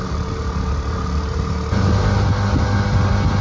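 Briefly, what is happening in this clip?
A small boat's outboard motor running steadily under way.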